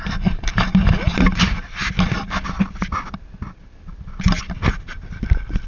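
Handling noise from a camera being grabbed and picked up by hand: a sharp knock at the start, then rubbing, scraping and clicks against the camera for about three seconds, dropping to a few scattered clicks near the end.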